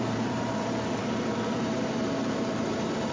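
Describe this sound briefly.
Ford LSG-875 7.5-litre V8 natural-gas engine of a Kohler 100 kW standby generator set running steadily at its rated speed, with the generator putting out 60 Hz.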